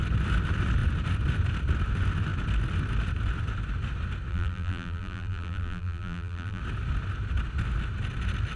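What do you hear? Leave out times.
Motorcycle riding at road speed: steady wind buffeting on the action camera's microphone over a constant engine and road drone.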